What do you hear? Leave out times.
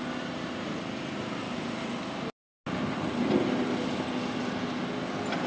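Demolition excavators running steadily with diesel engines and hydraulics, with the crunch and clatter of concrete rubble being crushed and broken.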